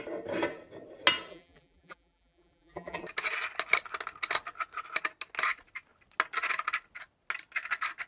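Steel spur gears being slid onto steel shafts and fitted by hand in a steel gearbox housing: metal-on-metal clinking and clattering. A short pause comes about one and a half seconds in, then a dense run of quick clicks and rattles.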